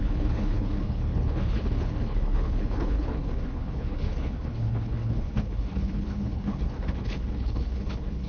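Dump truck's diesel engine running at low revs, heard from inside the cab as the truck creeps down a steep dirt road. The steady low hum eases off a little over the seconds.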